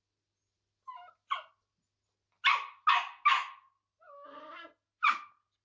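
Nine-week-old smooth collie puppy barking: two small yips, then three loud, sharp barks in quick succession, a softer drawn-out whine, and one more bark near the end.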